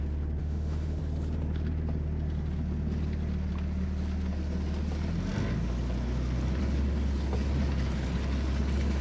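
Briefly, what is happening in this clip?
Jeep Cherokee XJ engine running at low speed as it fords a shallow river, water sloshing around the wheels.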